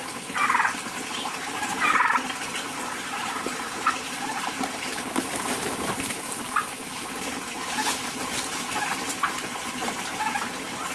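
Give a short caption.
Heritage turkeys calling.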